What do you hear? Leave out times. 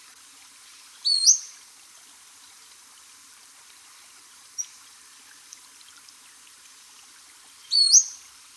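Pacific-slope flycatcher calling.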